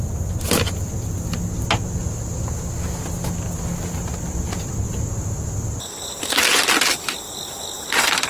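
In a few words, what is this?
plastic sheet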